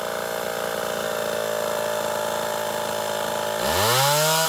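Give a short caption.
Homelite Super XL Auto two-stroke chainsaw idling.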